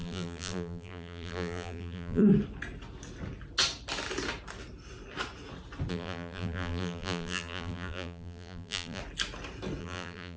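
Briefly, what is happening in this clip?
Close-miked eating: wet chewing with many small mouth clicks and smacks, broken by several sharp crunchy bites into raw cucumber.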